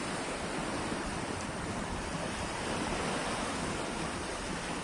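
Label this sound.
sea waves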